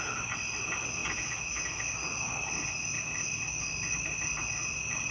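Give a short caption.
Crickets trilling, several overlapping high-pitched trills, faint and steady. One of them pulses in a quick regular beat.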